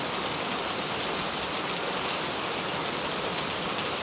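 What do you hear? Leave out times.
Steady rain: an even, unbroken hiss with fine specks of drop sounds in the treble, holding level throughout.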